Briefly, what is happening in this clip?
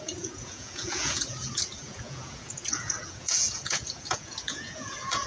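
Close-up eating sounds as rice and potato curry are eaten by hand: irregular sharp clicks and smacks, about eight in all.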